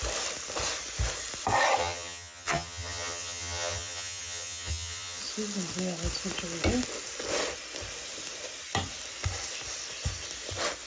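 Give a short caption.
Flatbread sizzling in oil in a nonstick frying pan, with a steady frying hiss. A metal spoon spreading the oil makes frequent light clicks and scrapes on the pan, with a few sharper knocks.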